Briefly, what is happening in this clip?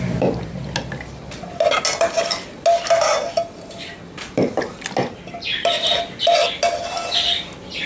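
Plastic spoon scooping in a non-stick wok, with repeated scrapes and knocks against the pan and the glass jar as the oily cooked mushrooms are ladled out.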